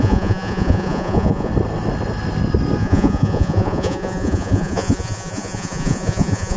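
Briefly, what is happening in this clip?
Stacker 84 bale stacker working in the field: a steady engine hum under irregular metallic knocking and rattling from the machine's frame and moving parts.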